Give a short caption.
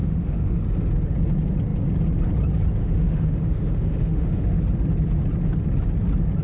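Car driving on a snow-covered road, heard from inside the cabin: a steady low rumble of engine and road noise.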